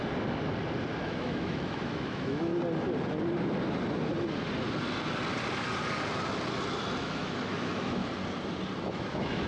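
Steady noise of road traffic, with vehicles moving past.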